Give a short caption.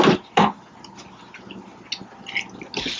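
Close-up eating sounds of a sandwich being chewed: wet mouth clicks and smacks.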